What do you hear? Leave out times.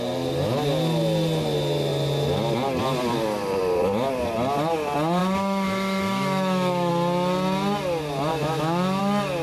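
Two-stroke chainsaw cutting up felled branches, the engine revving up and dropping back again and again.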